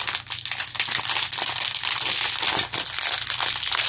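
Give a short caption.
Plastic bags of diamond-painting drills and the plastic-covered canvas crinkling as a rolled canvas is unrolled by hand.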